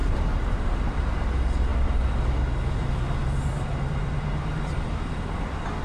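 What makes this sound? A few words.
freight train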